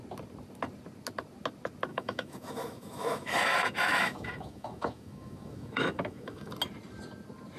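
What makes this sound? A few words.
chopsticks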